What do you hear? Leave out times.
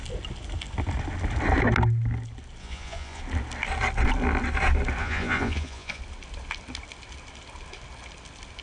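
Muffled underwater noise heard through a waterproof camera housing during a freediving descent.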